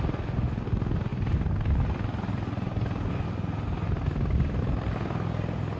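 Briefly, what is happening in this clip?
V-22 Osprey tiltrotor's twin turboshaft engines and proprotors running, a steady heavy drone of rotor and engine noise.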